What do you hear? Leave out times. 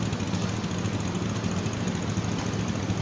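An engine running steadily with an even low hum, over a constant background hiss.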